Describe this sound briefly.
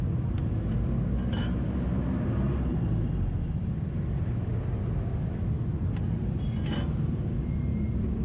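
Steady low rumble of street traffic, with a few sharp clicks as eggs are cracked over the griddle.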